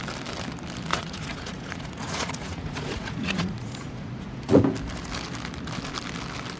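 Clear plastic accessory bags crinkling and rustling as they are handled and opened, with a single soft knock about two-thirds of the way through.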